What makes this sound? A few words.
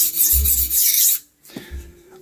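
knife sharpening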